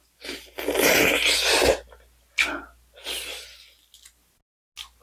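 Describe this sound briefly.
Close-miked eating of braised beef ribs: scattered wet mouth clicks and chewing as the meat is bitten off the bone.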